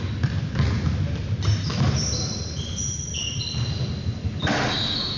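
Basketball game play on a hardwood court: a ball bouncing, sneakers squeaking in short high chirps, and a sharp impact about four and a half seconds in, all echoing in a large gym.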